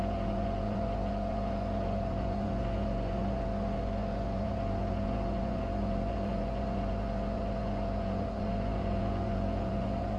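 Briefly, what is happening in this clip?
Nespresso Vertuo Next coffee machine brewing, spinning the capsule as it dispenses: a steady mechanical hum with a deep drone underneath.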